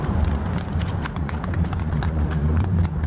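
Scattered hand clapping from a small group, irregular claps several times a second, over a steady low rumble.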